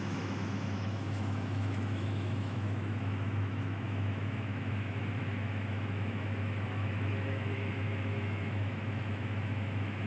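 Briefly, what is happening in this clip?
Steady low drone of a running machine, unchanging throughout.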